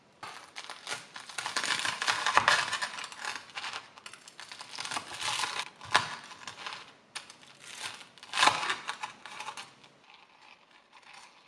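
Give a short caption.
A knife sawing through the crisp breaded crust of fried king oyster mushroom cutlets onto a wooden cutting board.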